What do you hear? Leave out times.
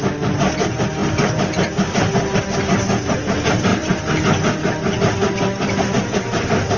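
Steam locomotive running: a fast, even chuffing pulse over a steady hiss.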